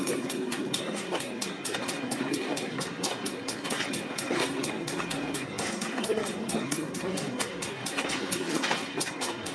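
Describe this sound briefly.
Pere Marquette 1225's excursion train rolling past, its wheels clicking steadily over the rail joints.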